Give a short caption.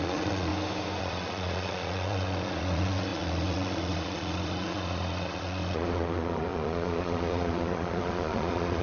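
Engine of a large SMV cab-and-trailer carrier vehicle running as it drives slowly.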